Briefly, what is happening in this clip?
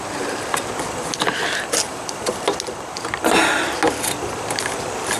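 Irregular small clicks, taps and rustles of hands working a bolt into a scooter's plastic handlebar switch housing.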